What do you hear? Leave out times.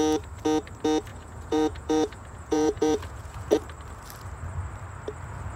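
Metal detector giving short warbling beeps in quick clusters of three, two and two.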